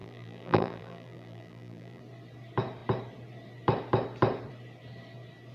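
Rubber spatula striking and scraping against a cut-glass bowl while mixing pancake batter: a string of sharp clinks, three in quick succession about four seconds in.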